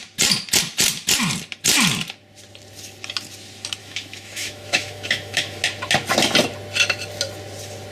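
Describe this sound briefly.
Hand ratchet clicking quickly in short runs as a starter-motor bolt is undone on an Audi RS6's 4.2 V8. Scattered metallic clinks and knocks follow as the starter motor is worked loose from the engine.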